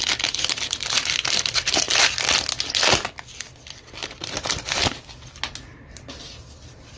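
Foil wrapper of a Topps baseball card pack being torn open and crinkled in the hands: a dense run of crackling for about three seconds, thinning to a few scattered rustles as the cards are slid out.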